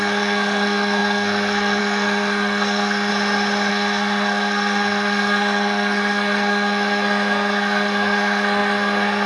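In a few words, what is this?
CNC router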